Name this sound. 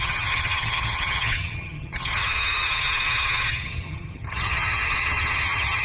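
parrot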